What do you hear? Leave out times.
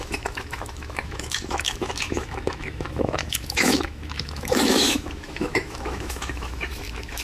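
Close-miked eating of spiced sheep's head meat: wet chewing, biting and lip-smacking, with sticky squelches as oily fingers pull the meat apart. A handful of louder wet bursts stand out among the steady small clicks.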